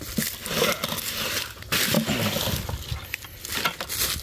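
Woven plastic sack wrapped around papayas rustling and crackling as it is brushed and handled, in irregular crunches.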